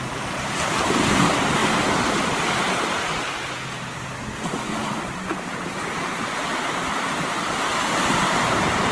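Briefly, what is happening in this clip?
Small waves, six to eight inches high, breaking and washing up a sandy beach.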